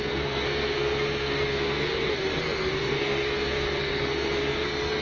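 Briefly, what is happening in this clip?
Syma X5C quadcopter's small brushed motors and propellers whining loudly and steadily, heard close up through its own onboard camera.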